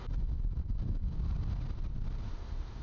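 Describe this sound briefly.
Wind buffeting the microphone.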